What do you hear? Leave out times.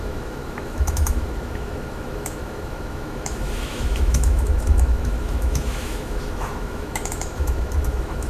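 Computer keyboard typing in irregular bursts of keystrokes, with a low rumble during the louder stretches.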